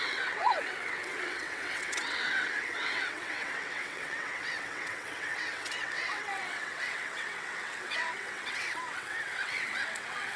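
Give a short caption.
Steady, dense chorus of many small animal calls.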